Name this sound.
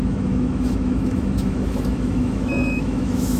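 engine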